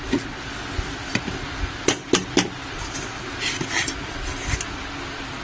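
A metal cake tin knocking against a plate as a cooled sponge cake is turned out of it: three sharp knocks a little over one and a half seconds in, with lighter taps and handling around them.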